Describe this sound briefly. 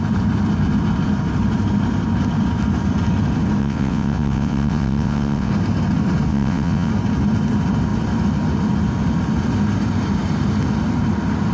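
Steady road and engine noise of a car driving at highway speed, heard from inside the vehicle, with a constant low drone that does not change.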